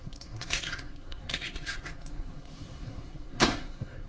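Light clicks and rustles of a cracked egg being opened over a glass mixing bowl, then one sharper clink near the end.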